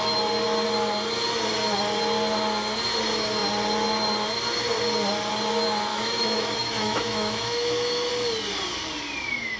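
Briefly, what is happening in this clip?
Upright vacuum cleaner running with a steady motor whine.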